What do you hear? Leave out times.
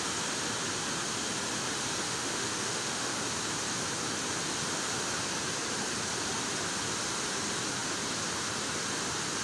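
Waterfall cascading over rock steps into a pool: a steady, even rush of water.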